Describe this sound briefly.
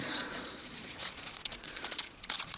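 Thin nail-art transfer foil crinkling and crackling as it is pressed and rubbed onto glued artificial nail tips and peeled away.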